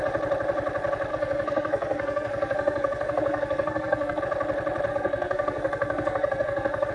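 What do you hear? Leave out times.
Suzuki GD110HU motorcycle's single-cylinder four-stroke engine idling steadily, with a fast even firing beat under a steady whine.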